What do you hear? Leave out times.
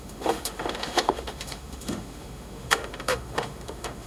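Irregular small clicks and knocks of hands handling a Brother A150 sewing machine's needle and thread guides while pulling out and rethreading the thread, over a low steady hum.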